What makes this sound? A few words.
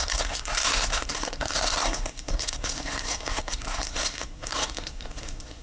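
foil wrapper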